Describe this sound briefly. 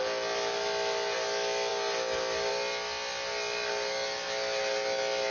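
Corded electric dog clippers running with a steady buzz as they trim the hair on a dog's paw.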